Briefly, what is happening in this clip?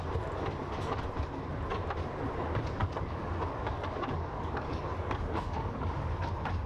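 Carriage of a 10¼-inch gauge miniature railway running along the track: a steady rumble of the wheels with irregular clicks from the rail joints.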